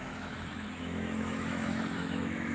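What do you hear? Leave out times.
Road traffic: motor vehicles, including a truck and an SUV, driving past one after another on a city road, each swelling and fading, with a low engine hum.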